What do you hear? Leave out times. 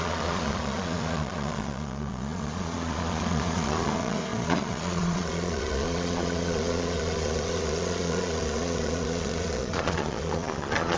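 Cummins M11-C six-cylinder turbo diesel of a Halla HE360LCH excavator running steadily.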